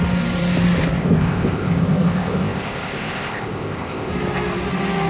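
Engine of heavy construction equipment running steadily, its pitch rising and falling slightly, with a short knock right at the start.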